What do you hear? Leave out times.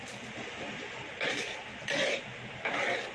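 Metal spoon knocking and scraping against a frying pan as a thick sauce is stirred.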